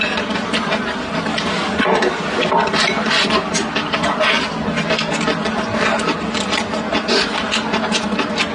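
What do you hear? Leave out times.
Close-up eating sounds: chewing and wet mouth smacks, with irregular short clicks of wooden chopsticks against the bowl.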